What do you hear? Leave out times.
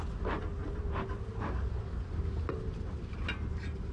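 Honeybees buzzing over an opened hive, a steady hum that wavers slightly in pitch. A few sharp knocks cut in.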